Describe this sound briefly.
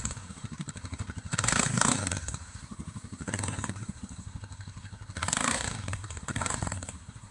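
Russian Mechanics RM 650-2 ATV engine revving in repeated bursts as the quad is driven through deep bog mud.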